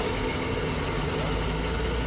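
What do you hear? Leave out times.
Street traffic noise: a steady low hum with a few sharp knocks.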